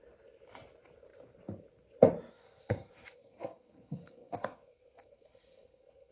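A series of about eight light knocks and clicks from parts being handled during the fan installation, the loudest about one and a half seconds in, over a faint steady hum.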